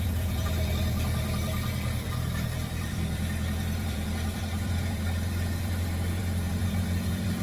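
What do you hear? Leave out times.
1930 Ford Model A's freshly rebuilt four-cylinder flathead engine idling steadily.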